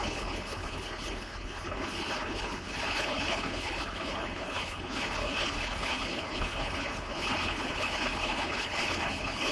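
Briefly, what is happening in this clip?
A chakri (ground spinner firework) burning and spinning in a shallow puddle of rainwater.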